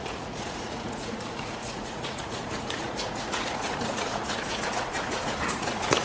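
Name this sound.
horse hooves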